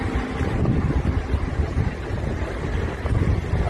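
Wind buffeting the microphone outdoors, an uneven low rumble that swells and drops in gusts.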